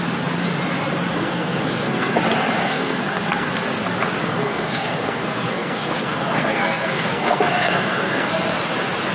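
Outdoor wildlife sounds: a short rising chirp repeated about once a second over a steady high insect hiss.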